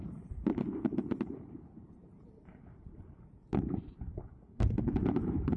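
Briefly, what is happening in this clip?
Fireworks display.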